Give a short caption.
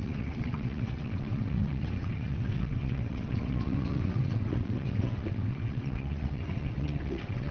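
Hot oil bubbling and sizzling as battered food deep-fries in a large steel wok, over a steady low rumble, with a few short clicks of metal tongs.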